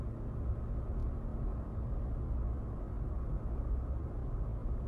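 Steady low rumble of a car driving at highway speed: tyre, road and engine noise heard from inside the cabin.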